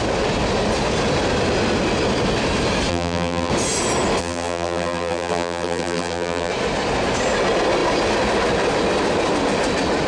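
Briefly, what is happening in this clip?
Freight train cars rolling past, with a steady rumble and clatter of steel wheels on rail.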